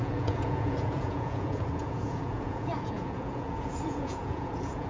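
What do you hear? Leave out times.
Running noise inside a moving AREX Express train: a steady low rumble with a thin steady hum above it and scattered small clicks and knocks.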